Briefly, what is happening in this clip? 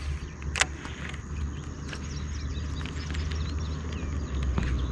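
Rod, reel and line handling from a kayak while a topwater frog lure is twitched across the water: a couple of sharp clicks and a brief rustle over a low steady rumble.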